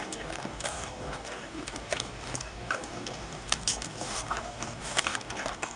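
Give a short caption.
Water splashing and sloshing in a shallow plastic paddling pool as dogs wade, paw at it and plunge their muzzles in to pick treats off the bottom, with many short sharp splashes and snaps throughout.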